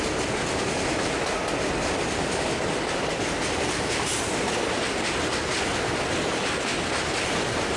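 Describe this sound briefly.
New York City Subway 7 train pulling out of a station.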